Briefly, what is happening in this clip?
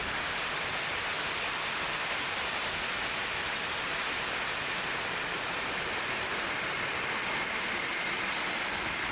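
Steady rushing hiss on the camcorder microphone.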